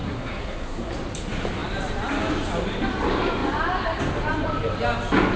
vienna airport west pier, security check area, announcements
Österreich, November 2011